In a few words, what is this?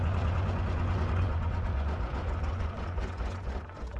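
engine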